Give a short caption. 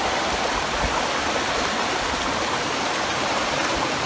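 Shallow stream flowing over rocks: a faint, steady rushing of water.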